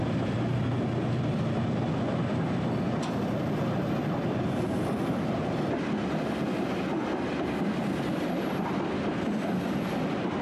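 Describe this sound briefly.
TE10 diesel locomotive's ten-cylinder two-stroke engine working hard under load while hauling a freight train, a steady engine note growing louder.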